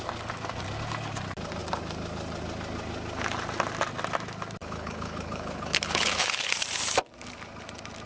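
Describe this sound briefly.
A car tyre rolling slowly over snack bags and soft food: crinkling, crackling and crunching of chips and plastic packets being crushed, over a car engine idling steadily. The sound breaks off abruptly a few times between crushes.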